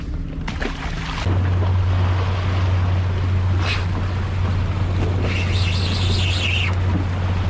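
Wind buffeting the camera microphone over sea water by the rocks. A steady low hum sets in suddenly about one and a half seconds in, and two short high-pitched chirring sounds come near the middle and at the end.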